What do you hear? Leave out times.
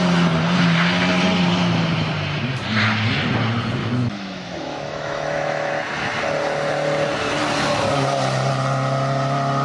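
Ford Escort Mk1 rally cars driven hard on a stage.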